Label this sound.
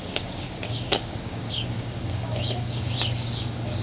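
bird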